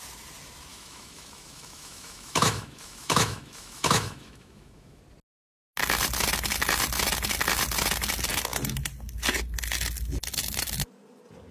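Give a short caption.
Hands squeezing, kneading and stretching slime: irregular sticky pops and clicks.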